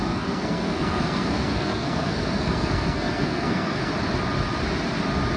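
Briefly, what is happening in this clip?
Surf breaking and washing through shallow water, with wind buffeting the microphone in a steady low rumble.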